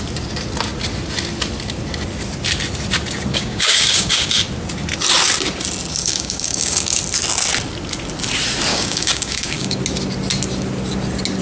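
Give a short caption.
Hook-and-loop (Velcro) straps being ripped apart and pressed shut several times while a bike-light battery pack is strapped to a bicycle frame.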